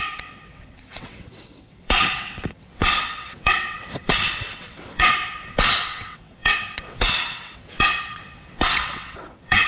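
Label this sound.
impact wrench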